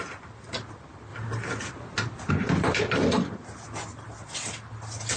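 Tape-runner adhesive dispenser run across card stock in short scratchy strokes, with light paper handling; the loudest strokes come about two and a half seconds in.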